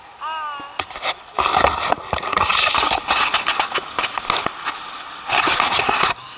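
Tandem paraglider take-off: wind rushing over the camera microphone with a rapid, uneven run of knocks and rattles from the harness and gear, from about a second in until about six seconds in. A couple of further knocks come near the end.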